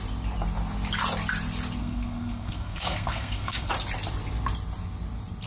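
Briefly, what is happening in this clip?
Hands kneading and rinsing a lump of chewed chewing gum in a plastic basin of water: irregular splashes and sloshes, over a steady low hum.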